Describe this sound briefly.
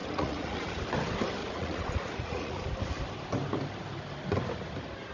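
Clunks of 1-litre plastic engine-oil bottles being handled and set down, several sharp knocks at irregular moments, over a steady low machine hum.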